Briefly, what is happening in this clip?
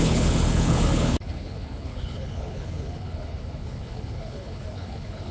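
A crowd talking indistinctly over a steady low rumble.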